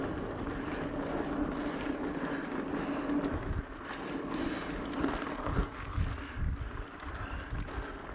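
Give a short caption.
Mountain bike rolling along a dirt singletrack: a steady rush of tyre noise over dirt and leaves, with wind on the microphone, a steady hum, and irregular knocks and rattles as the bike hits bumps.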